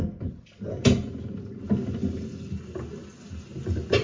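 Cooked noodles being drained into a mesh colander in a kitchen sink, water pouring and running from the tap, with sharp clanks of the pot and colander at the start, about a second in and near the end.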